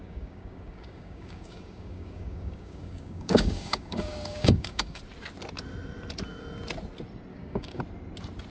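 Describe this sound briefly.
Hyundai Sonata front door handled.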